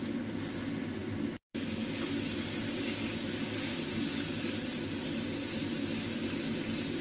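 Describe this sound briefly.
Shrimp and vegetables sizzling in a non-stick frying pan as they are stir-fried with a plastic spatula, over a steady low rumble.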